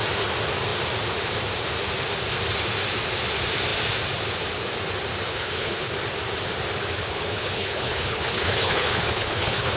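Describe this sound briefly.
Ocean surf breaking and washing over shoreline rocks, a steady rush of surf with louder surges a few times as bigger waves come in.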